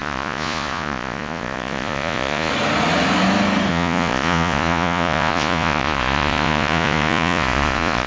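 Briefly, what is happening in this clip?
Fire engines passing one after another on a response: their diesel engines rev up in several separate swells over road noise.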